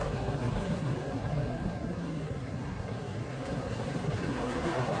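Freight train cars rolling steadily past on the rails, a continuous low-heavy noise of wheels and cars.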